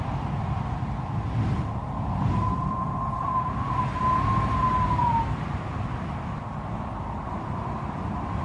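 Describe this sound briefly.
Strong wind and sea surf, a steady rumbling rush.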